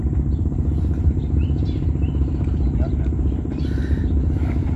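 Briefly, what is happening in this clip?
An engine running steadily at a low, even idle, with faint short high chirps of birds or insects over it.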